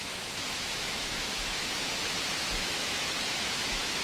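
Steady hiss of rain falling, with a few soft low thuds.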